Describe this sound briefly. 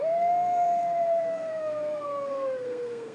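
Recorded wolf howl played through an iPad's speaker.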